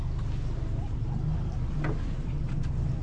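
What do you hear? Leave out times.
A crab pot being hauled up by its rope over the side of a small aluminium boat, with a few light knocks, over a steady low rumble of wind on the microphone.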